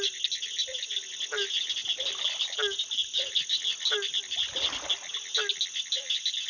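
A night chorus of frogs: one short, deep call repeated about every two-thirds of a second, over a dense, high-pitched clicking trill.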